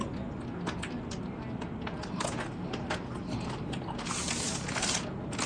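Wet licking and lip-smacking clicks of people eating soft ice cream, with a crackle of plastic ice-cream wrappers being handled about four seconds in.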